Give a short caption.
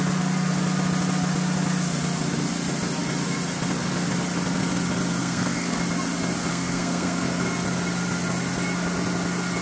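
Honda gasoline engine on a Wood-Mizer LT40 sawmill running steadily while the sawhead travels along the log.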